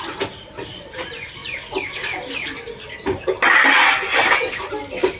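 Small stainless-steel toy pots, plates and utensils clinking and tapping against each other in a string of light metallic clicks. A louder, harsher burst of noise lasting about a second comes just past the middle.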